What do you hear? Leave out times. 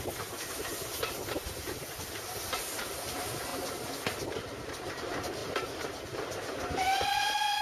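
Carriage of a steam-hauled train running along the line, with wheels clicking over rail joints.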